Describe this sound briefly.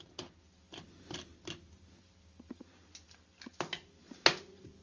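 Irregular small clicks and scrapes of a watch's screw-down caseback being turned loose with a caseback remover tool.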